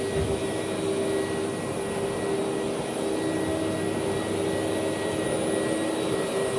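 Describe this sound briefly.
Vacuum cleaners running steadily on carpet: a red tub vacuum, a backpack vacuum and a canister vacuum with a long hose, their motors making a constant whine over the rush of suction.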